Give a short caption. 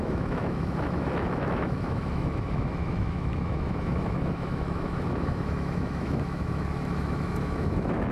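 Motorbike engine running steadily while riding on a dirt road, its note shifting a couple of times as speed changes, with wind buffeting the microphone.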